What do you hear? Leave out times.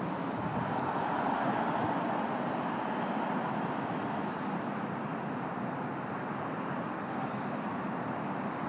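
Steady urban traffic rumble.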